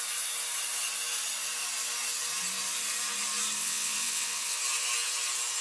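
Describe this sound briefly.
Festool track saw running and ripping along its guide rail to cut a straight edge on a long cherry board, a steady motor whine mixed with blade-cutting noise.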